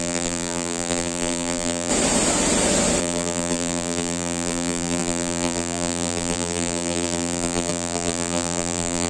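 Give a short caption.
Richpeace multi-needle shuttle quilting machines running steadily: a dense, fast mechanical clatter from the needle bars stitching, with a steady high hiss over it.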